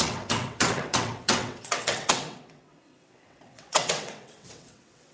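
A quick run of about ten sharp knocks, about four a second, over the first two and a half seconds, then one louder single knock about four seconds in.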